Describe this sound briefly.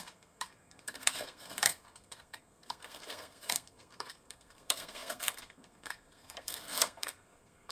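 Irregular light clicks, taps and scrapes of a hand tool pressing a thin 3 mm plywood packer down into a crack in an old timber block, working it below the surface.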